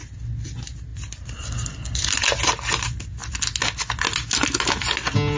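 A paper wrapper on a trading-card pack being torn open by hand, with crackly tearing and crinkling starting about one and a half seconds in.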